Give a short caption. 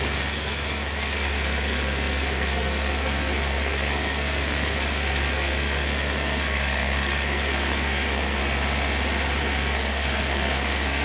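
Small tractor's diesel engine running steadily as it works a flooded rice paddy, pulling an implement through the mud.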